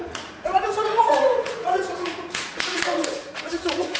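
A woman's raised voice calling out without clear words, over a series of sharp slaps that come thickest in the second half.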